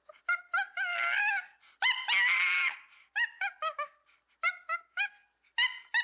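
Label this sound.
animal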